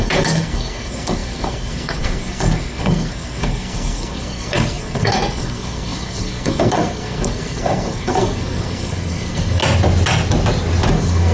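Irregular light metallic clicks and knocks from a stainless-steel gas hob being wiped with a dry napkin, the burner parts and control knobs knocking as the hand works around them. A low steady hum comes in near the end.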